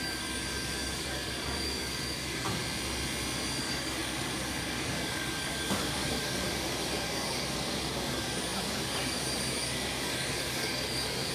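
Steam locomotive 3526 simmering in steam: a steady hiss with thin high whining tones running through it. Two faint clicks come about two and a half and five and a half seconds in.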